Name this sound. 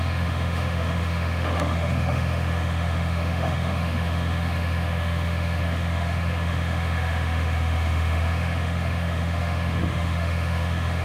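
loader engine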